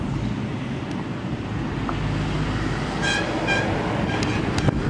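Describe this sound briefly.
Road traffic.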